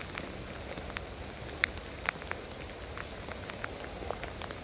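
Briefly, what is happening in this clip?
Steady rain falling.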